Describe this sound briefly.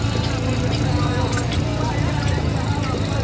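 Portable motor fire pump engine running.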